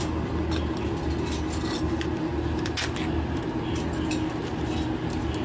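Male Eclectus parrot's beak clicking and tapping against its cage bars as it climbs: scattered small clicks, one louder about three seconds in, over a steady low hum.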